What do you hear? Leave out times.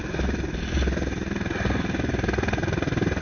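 Bell Boeing V-22 Osprey tiltrotor running: a steady turbine whine from its turboshaft engines over a low, rapid beating of the big proprotors.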